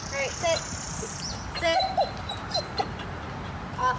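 German Shepherd puppy whining in short cries that bend up and down in pitch, with a louder, sharper yelp about two seconds in.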